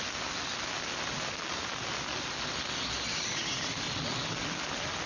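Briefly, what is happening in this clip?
Heavy rain falling steadily onto a flooded street, a dense, even hiss.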